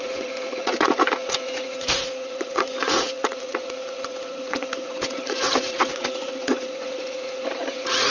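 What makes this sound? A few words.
engine parts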